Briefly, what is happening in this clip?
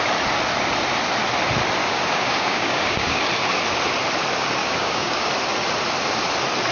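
Shallow creek rushing over and between rocks and spilling down a small cascade, a steady rush of water.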